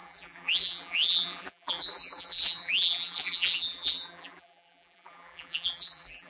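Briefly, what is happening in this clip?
Malaysian pied fantails calling: dense runs of high chirps and quick down-slurred notes.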